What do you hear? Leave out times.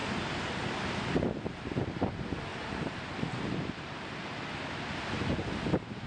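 Horseshoe Falls at Niagara: a steady, loud roar of heavy falling water.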